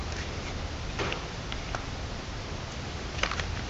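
Light plastic clicks and knocks from a Workzone 16V cordless drill being handled and turned over in the hand. A few scattered ticks, with a small cluster about three and a half seconds in, over a faint low hum.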